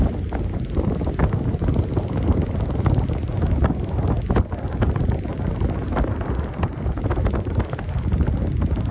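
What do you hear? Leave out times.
Wind buffeting the microphone aboard a boat under way, a steady low rumble.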